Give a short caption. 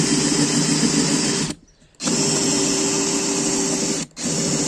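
Cordless DeWalt drill-driver boring a dull spade bit into very hard, dry raulí wood. It runs in three short bursts, pauses with a click.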